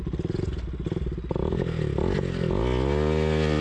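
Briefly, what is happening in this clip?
KTM sports bike's single-cylinder engine idling with a steady, even putter.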